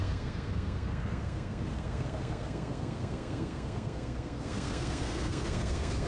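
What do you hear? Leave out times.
Storm ambience of a film soundtrack: a steady, deep rumbling wind.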